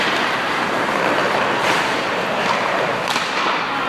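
Hockey skates scraping and carving on rink ice, with one sharp crack of a hockey stick striking the puck a little over three seconds in.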